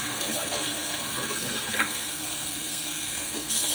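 Kitchen tap running into the sink over a pan of just-boiled eggs to cool them, a steady rush of water. There is a light clink about two seconds in, and the flow gets louder near the end.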